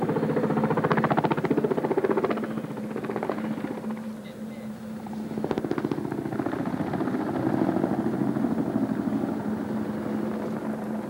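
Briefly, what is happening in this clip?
Boeing Vertol 107 (HKP 4) tandem-rotor helicopter flying by, its rotor blades chopping rapidly.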